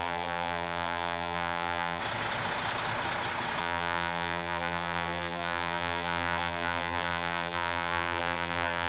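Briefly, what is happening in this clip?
Freightliner Classic semi-truck's diesel engine running steadily as the tractor unit manoeuvres slowly, with a steady whine over the engine note.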